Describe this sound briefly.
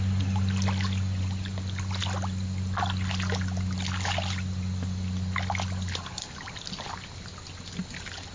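Hands and legs splashing and sloshing in shallow muddy water.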